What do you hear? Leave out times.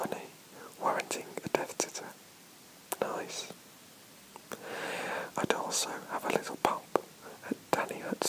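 A man whispering, reading aloud in soft unvoiced phrases with short pauses and small clicks between words.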